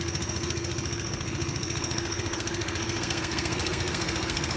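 Fishing boat's engine running steadily: a fast, even throb under a constant hum.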